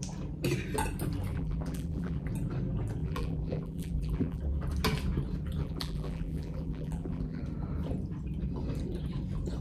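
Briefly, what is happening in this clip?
Metal spoons and forks clinking and scraping against ceramic soup bowls as pho is eaten: scattered light clinks throughout.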